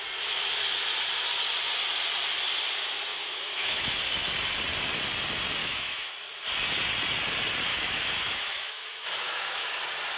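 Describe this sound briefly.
Union Pacific Big Boy 4014, a 4-8-8-4 articulated steam locomotive, venting steam low beside its front cylinders.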